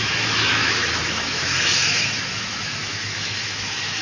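Steady road-traffic rumble with a low engine hum, swelling briefly about two seconds in.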